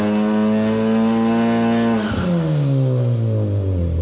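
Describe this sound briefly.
Car engine on a chassis dyno making a wide-open-throttle pull.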